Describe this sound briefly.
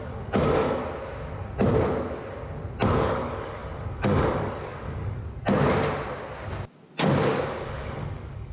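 Sledgehammer blows on a steel bracket on a Kenworth truck frame, knocking off rusted parts.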